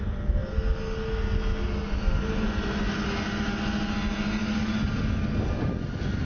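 Snowmobile engine running steadily at travelling speed: a steady drone with a broad rushing noise over it.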